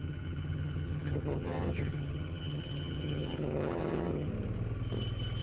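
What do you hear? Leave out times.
Motorcycle engine running steadily at low speed, a low hum throughout.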